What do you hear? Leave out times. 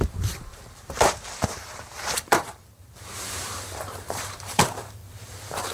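Leather tobacco pouch being handled.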